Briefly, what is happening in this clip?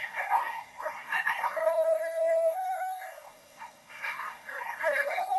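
Recorded coyote pack played through a speaker: a chorus of quick high yips mixed with wavering, held howls.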